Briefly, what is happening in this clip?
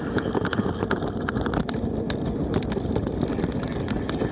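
Wind buffeting an action camera's microphone on a mountain bike, with a steady rumble and frequent sharp clicks and rattles as the bike rides over rough forest dirt trail.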